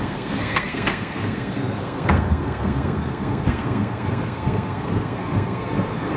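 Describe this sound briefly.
GÜR-İŞ PS-ROLL 420 plastic bag-making machine running: a steady mechanical hum with a faint whine, broken by a few sharp clicks and knocks.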